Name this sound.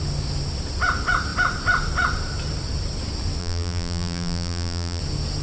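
animal call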